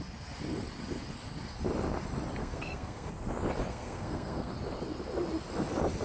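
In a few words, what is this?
wind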